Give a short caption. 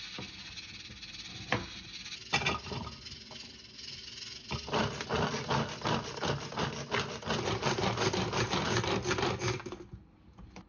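Hand-operated plastic mini chopper mincing chunks of ginger: scattered clicks and knocks of the container and blade as oversized ginger pieces catch on the blade.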